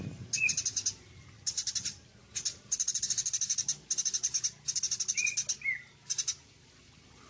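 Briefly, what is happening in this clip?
Eurasian tree sparrow singing.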